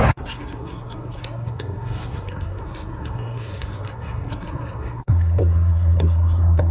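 Pomeranian puppy nibbling at a person's fingers, giving three short squeaks about half a second apart over a steady low hum. Before that, a brief rush of wind noise cuts off under half a second in, followed by faint ticks.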